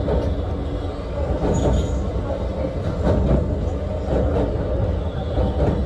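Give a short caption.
Small narrow-gauge (762 mm) electric railcar of the Yokkaichi Asunarou Railway heard from the cab while running, with a steady rumble and hum and irregular clicks from the wheels on the track.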